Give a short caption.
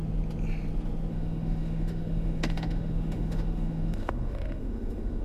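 Road and engine rumble inside a moving SUV's cabin.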